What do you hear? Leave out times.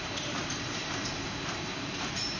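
MDT 20K double-track wrapping machine running: a steady mechanical hum with fast, regular clacking from its conveyors and wrapping heads.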